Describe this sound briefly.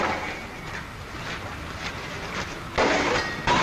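Fencing weapons clashing, metal on metal.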